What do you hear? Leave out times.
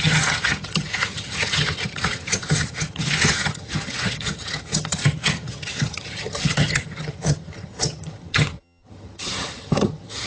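Slime being pressed, poked and squeezed by hand, giving rapid crackling and popping clicks. In the long middle stretch a green slime thick with blue foam beads is worked by hand and crunches.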